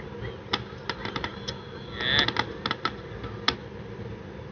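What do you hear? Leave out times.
Fireworks bursting.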